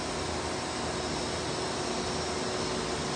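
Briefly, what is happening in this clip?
Steady din of factory machinery running, electric motors and pumps on a pipe production line, with a low hum.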